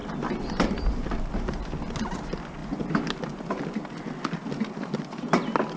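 A carriage horse's hooves clip-clopping on a gravel track, with sharp, irregular strikes over the steady crunch of the carriage rolling.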